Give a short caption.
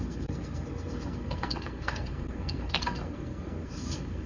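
A few faint, scattered light clicks and ticks as salt is shaken from a plastic salt canister into a food processor bowl.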